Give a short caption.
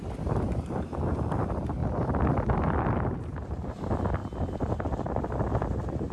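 Strong gusty wind buffeting the microphone, a loud, uneven rumble that rises and falls with the gusts throughout.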